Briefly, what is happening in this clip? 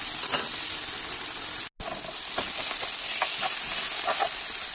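Sliced bitter gourd sizzling steadily in hot oil in a nonstick frying pan, with repeated clicks and scrapes of a utensil stirring it against the pan.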